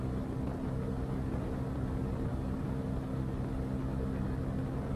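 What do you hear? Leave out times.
Honda CB125R's single-cylinder engine through its stock exhaust, holding steady revs at a cruise of about 90 km/h, with wind rushing over the chest-mounted camera's built-in microphone.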